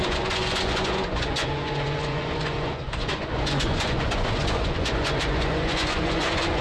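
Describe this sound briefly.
Mitsubishi Lancer Evolution IX rally car's turbocharged four-cylinder launching from the stage start and accelerating hard through the gears, engine pitch climbing and dropping back at each upshift, heard from inside the cabin. Gravel clatters against the underbody throughout.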